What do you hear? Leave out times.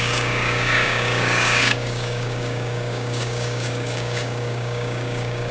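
Lapidary polishing machine's compressed felt wheel, charged with cerium oxide, spinning with a steady motor hum.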